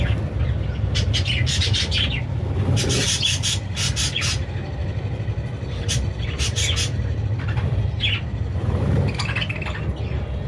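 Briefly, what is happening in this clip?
A flock of budgerigars (budgies) chirping and chattering in repeated spells of quick, high chirps, over a steady low hum.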